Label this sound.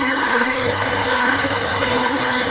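ribbon mixer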